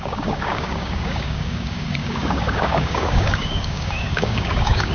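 Low, steady rumble of wind on the microphone out on the water from a kayak, with scattered small knocks and clicks of gear being handled and a few faint short chirps late on.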